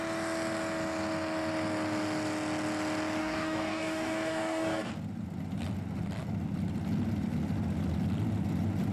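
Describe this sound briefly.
Mud truck engines revving hard while the trucks drive through a mud pit.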